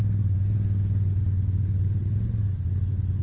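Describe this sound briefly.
ATV engines running steadily, a deep even drone from the quad carrying the camera and other quads wading through muddy water.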